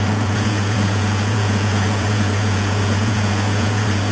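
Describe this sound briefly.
Maytag Atlantis top-load washing machine agitating a wet load, with a steady low motor hum and the swish of water and clothes in the tub.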